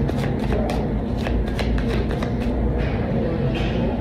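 A tarot deck being shuffled by hand: a run of quick, light card flicks that pauses about two and a half seconds in, over a steady low hum.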